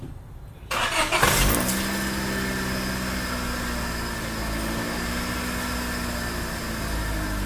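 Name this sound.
car engine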